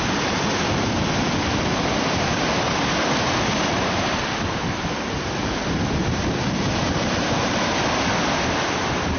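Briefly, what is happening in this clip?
Shallow surf washing in over sand and rocks at the water's edge.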